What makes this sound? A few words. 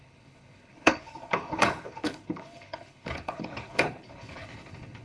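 clatter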